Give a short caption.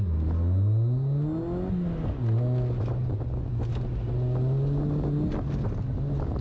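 Car engine launching hard from a standstill.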